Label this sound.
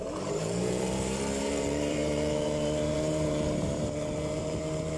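engine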